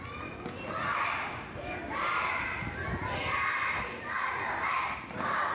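A group of young boys shouting a team cheer together in loud chanted bursts, about one a second.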